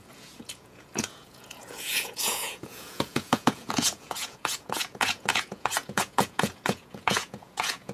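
Close-up eating sounds: a brief scrape of a spoon in a plastic takeout container about two seconds in, then chewing with many sharp, wet mouth clicks, several a second.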